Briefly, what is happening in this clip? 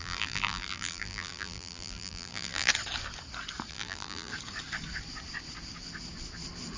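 Steady high-pitched chirring of insects in dry scrub.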